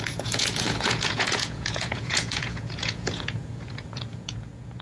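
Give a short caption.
Clear plastic gallon Ziploc bag crinkling as it is picked up and held open by hand.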